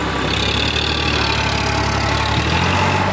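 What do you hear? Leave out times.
Sonalika DI 45 RX tractor's diesel engine running steadily while pulling a loaded trolley over a sand heap; its note shifts a few times as the driver works the throttle.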